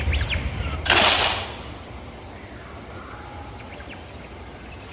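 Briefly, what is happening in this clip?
Film soundtrack ambience.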